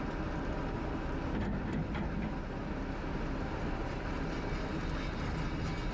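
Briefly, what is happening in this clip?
Steady running of heavy diesel earthmoving machinery.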